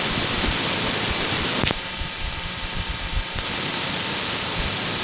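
Steady hiss of static from blank videotape playing, with a sharp click at the start and another about one and a half seconds in, and a thin high whine that comes and goes.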